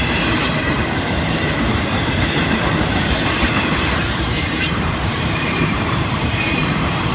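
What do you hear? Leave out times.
Florida East Coast Railway intermodal freight train rolling past at close range: a steady rumble of double-stack well cars and trailer flatcars on the rails, with brief high-pitched wheel squeals now and then.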